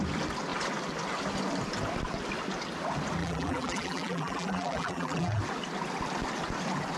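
Water of a strong tidal current rushing past a sailboat's hull, sounding like a small river or stream running. A couple of sharp knocks stand out, one about one and a half seconds in and one near the end.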